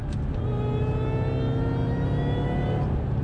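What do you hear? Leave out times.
2008 Shelby GT500's supercharged V8 accelerating hard under load, heard from inside the cabin. The revs climb through the gears.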